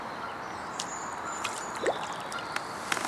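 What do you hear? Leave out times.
Outdoor lakeside ambience: small birds chirping and singing over a steady background hiss.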